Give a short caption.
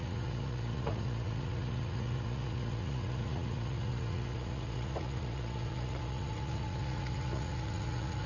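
Kubota U10-3 micro excavator's diesel engine running steadily while it lifts a bulk bag of gravel.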